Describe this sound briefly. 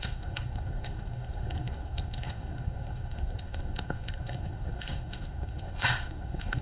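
Wood logs burning in a fireplace, crackling with scattered sharp pops over a faint low rumble.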